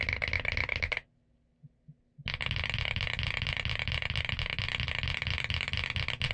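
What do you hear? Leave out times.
Typing on a Geekzb Story65 R3 mechanical keyboard fitted with Zuoce Litchi Milk switches and GJ Jockey PBT keycaps.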